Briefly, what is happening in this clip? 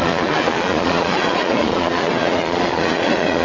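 Freight cars of a mixed CSX train rolling past close by. Their steel wheels make a loud, steady rumble on the rail, with clickety-clack as the trucks pass over rail joints.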